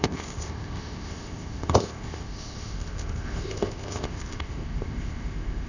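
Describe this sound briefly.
Handling noises: a few light clicks.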